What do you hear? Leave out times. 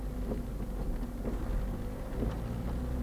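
Motorhome engine running as it drives slowly, heard from inside the cab: a steady low rumble with a constant hum, and scattered short knocks and rattles.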